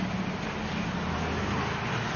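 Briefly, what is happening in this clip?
Electric rotary polisher with a wool pad running against car paint to work in rubbing compound. It is a loud, steady motor whir whose pitch shifts a little as the pad is worked.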